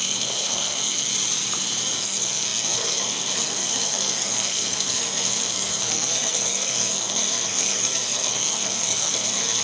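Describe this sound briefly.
A small battery-powered toy spider's motor and gears whirring steadily as it crawls, with a high-pitched whine over a faint low hum.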